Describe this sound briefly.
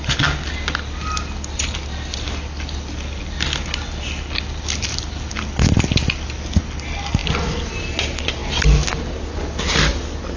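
Close-miked eating sounds: fingers picking rice and grilled chicken off the bone in a plastic takeaway tray, with chewing and many small clicks and taps on the plastic.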